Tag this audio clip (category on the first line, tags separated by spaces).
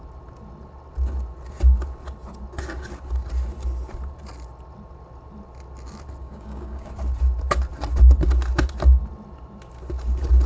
Sound effects > Objects / House appliances
Blue-brand Blue-Snowball box cardboard close fast flap foley lift open slow